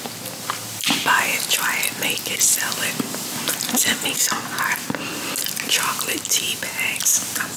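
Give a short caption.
Close-miked mouth sounds of a person chewing a mouthful of instant cup noodles: wet smacks and sharp clicks, irregular and continuing throughout.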